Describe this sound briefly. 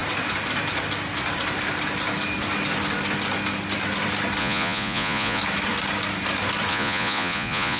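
Computerized flat knitting machine running: a dense, rapid clatter of needles and carriage over a steady hum.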